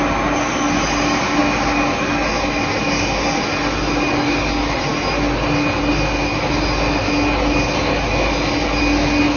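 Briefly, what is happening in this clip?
A 22 kW single-shaft multi-rip circular saw (Perun MSP-1300) runs steadily with a strong hum while ripping three stacked 3 mm HDF sheets into strips.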